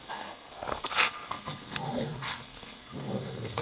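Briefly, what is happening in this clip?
A dog gives short low growls and snuffles as it mouths and shakes a rope toy, among scattered sharp scuffs and knocks.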